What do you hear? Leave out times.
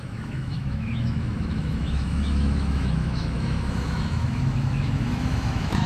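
Motor vehicles passing on the road.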